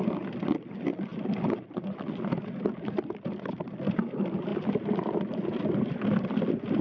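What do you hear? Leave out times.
Underwater noise heard through a submerged camera's housing: a steady, muffled rushing with dense crackling and scattered sharp clicks.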